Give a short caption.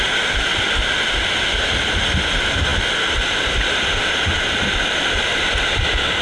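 Steady rush of water pouring over a low-head dam spillway.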